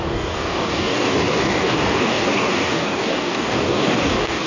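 Surf breaking and washing up onto a sandy beach in a steady rush that swells and eases, with wind on the microphone.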